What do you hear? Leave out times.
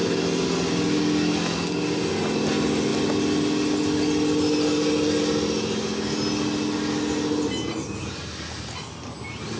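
Radio-controlled model dump truck and wheel loader working.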